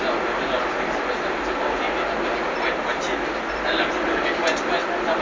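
Steady running rumble of a funicular railway car climbing a steep track, heard from inside the car, with voices underneath.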